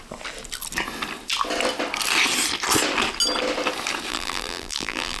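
Crisp breaded fried chicken crackling and crunching as it is torn apart by hand and chewed, in a run of short crunches, the loudest about one and two seconds in.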